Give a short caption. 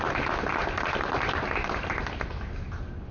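A seated audience applauding.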